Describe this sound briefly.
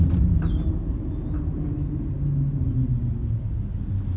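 Inside a T4000 tram: a low running rumble and motor hum as it slows to a halt at a stop.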